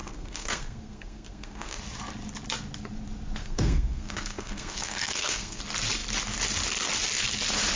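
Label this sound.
plastic wrap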